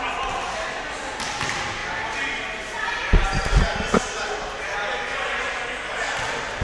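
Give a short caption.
Indistinct chatter of players and officials in a gym.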